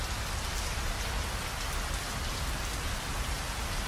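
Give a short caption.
Steady heavy rain with low rolling thunder.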